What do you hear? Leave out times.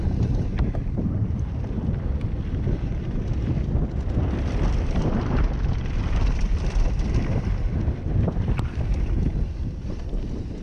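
Wind buffeting the microphone of a GoPro on a downhill mountain bike at speed, a steady low rumble, with tyres crunching over a loose gravel trail and many short rattles and knocks as the bike goes over bumps.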